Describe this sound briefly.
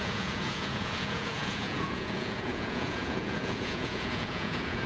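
Freight train of covered hopper cars rolling steadily past at close range: continuous wheel-on-rail noise from the passing cars.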